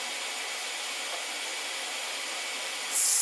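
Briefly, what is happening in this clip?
Anycubic Kobra 2 Neo 3D printer's cooling fans running with a steady hiss while the printer preheats for auto-leveling.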